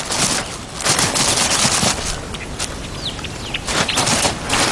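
Cape ground squirrel scraping and digging in dry, loose sand with its forefeet: an irregular run of quick, scratchy rustles as it clears out a dust-bath hollow.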